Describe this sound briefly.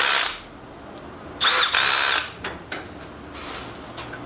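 Power driver spinning in the bolts of a 3-bolt camshaft timing gear.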